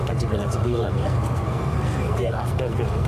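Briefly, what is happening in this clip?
A voice over a steady, loud low drone, with no pause in the level.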